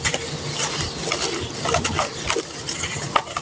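Hands squeezing and crumbling wet grey-and-red sand over a basin of muddy water: gritty crackling with irregular soft splats as crumbs and clumps drop back in, and one sharper click about three seconds in.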